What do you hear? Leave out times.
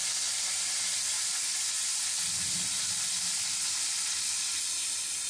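Turmeric-coated whole bhola fish frying in hot mustard oil in a kadai: a steady sizzle as the fish are laid into the oil one after another.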